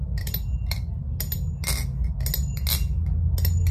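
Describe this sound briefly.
Machinewise Maryn balisong being flipped.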